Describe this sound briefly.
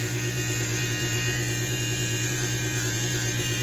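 Electric beard trimmer with a bare metal T-blade buzzing steadily as it is run along the neckline to shape the beard.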